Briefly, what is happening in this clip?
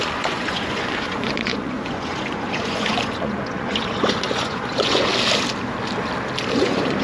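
A large hooked drum thrashing at the water's surface beside a boat: irregular splashes, several of them close together, over a steady wash of water and wind noise.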